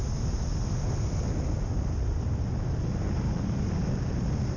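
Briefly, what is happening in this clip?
Steady, loud rush of air buffeting the camera's microphone during a wingsuit flight at full flying speed.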